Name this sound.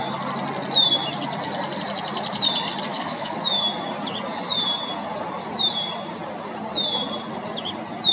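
red-winged blackbird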